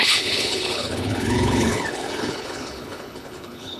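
Motorcycle engine starting and running, with a sudden start and a low engine note that swells for about a second before easing back toward idle.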